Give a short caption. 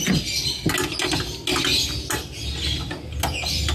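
Irregular metal clicks and knocks from a hand wrench working loose the 10 mm bolts that hold a throttle body, with a few louder knocks.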